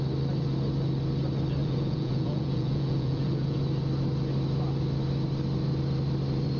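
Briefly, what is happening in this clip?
Helicopter in steady flight heard from inside the cabin: the engine and rotor make a loud, constant drone with a strong low hum.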